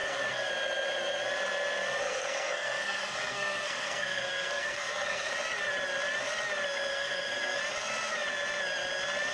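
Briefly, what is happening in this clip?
Small electric motor and plastic gears of a BMW R90S clear-plastic engine model kit running, giving a steady whine whose pitch wavers up and down. The builder painted the transmission gears and feels they move poorly.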